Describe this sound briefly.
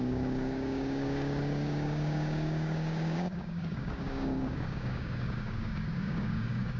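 Opel Corsa OPC's turbocharged 1.6-litre four-cylinder, fitted with an aftermarket downpipe, pulling hard through the gears.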